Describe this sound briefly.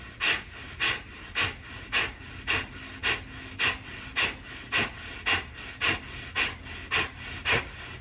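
A man doing kapalbhati breathing.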